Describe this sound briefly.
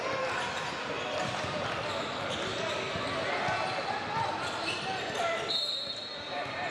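Gymnasium sound during a basketball game: many voices from players and spectators echoing in the hall, with the thumps of a basketball bouncing on the hardwood court.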